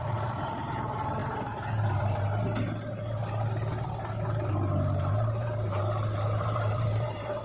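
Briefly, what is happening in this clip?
Diesel engines of a JCB 3DX backhoe loader and a Mahindra tractor running at a steady hum.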